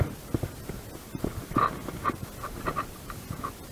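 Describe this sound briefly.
Spinning reel and rod handled close to the microphone: irregular light clicks and scratchy rubbing of hands on the reel and line, coming in scattered bunches.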